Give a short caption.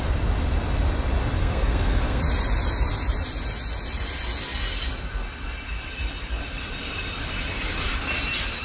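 Freight train of autorack cars rolling past: a steady rumble of wheels on rail with high-pitched wheel squeal that swells and fades.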